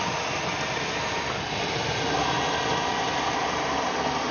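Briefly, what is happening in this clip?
Eureka commercial espresso grinders grinding coffee beans into a portafilter: a steady motor whir with the rasp of the burrs, its tone changing a couple of times as different grinders run.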